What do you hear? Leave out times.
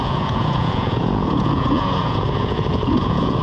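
Dirt bike engine, heard on board, revving up and down constantly as it is ridden hard along a rough woodland race trail.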